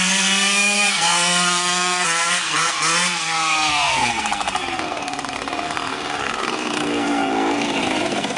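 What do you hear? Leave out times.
1983 Honda CR50's 50cc single-cylinder two-stroke engine revving as the bike is ridden, its pitch repeatedly climbing and dropping back, with several sudden jumps in level. The engine is running after ten years without being started.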